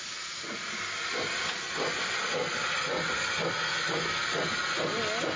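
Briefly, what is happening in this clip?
Loud steady hiss of steam venting from a small steam locomotive standing alongside.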